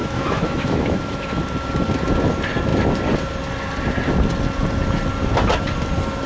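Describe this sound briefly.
Sugar beet cleaner-loader running and taking in beets from a pile, with a steady mechanical noise and a faint whine over it. Beets tumble and knock in the pickup.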